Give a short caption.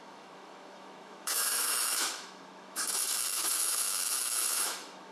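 Welding arc on the steel roll-cage tubing, run in three bursts of hiss.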